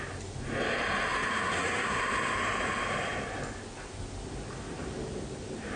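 A woman's slow, audible breaths close to a clip-on microphone: a long breath about half a second in that lasts nearly three seconds, and another starting near the end.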